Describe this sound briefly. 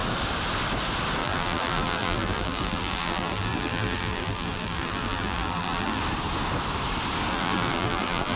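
Heavy surf breaking and washing up a sandy beach, with strong wind buffeting the microphone in a steady, loud rumble.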